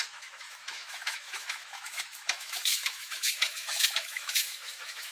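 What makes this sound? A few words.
water splashing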